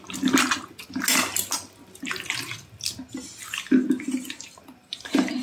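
Wet squishing and squelching of a bare hand kneading raw chicken pieces and potato chunks into a thick masala paste in a steel bowl, in uneven bursts.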